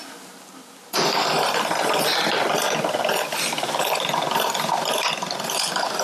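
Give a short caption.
Hand-cranked pasta machine rolling a sheet of egg pasta dough.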